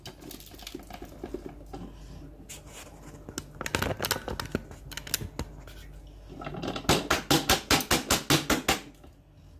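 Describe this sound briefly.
Plastic beads, sequins, coins and grit being tipped and scattered onto carpet: scattered knocks and rustles.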